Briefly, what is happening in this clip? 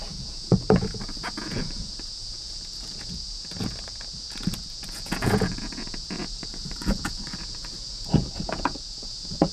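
Steady high chirring of insects, with scattered clicks and knocks as a camping stove and its gas canister are handled and set into a wooden shelf.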